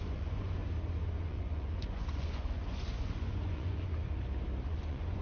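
Steady low rumble of a charter fishing boat at sea, with light wind on the microphone and a faint click about two seconds in.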